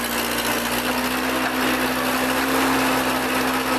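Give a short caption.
Case 1845B skid steer's engine running as the machine drives and turns.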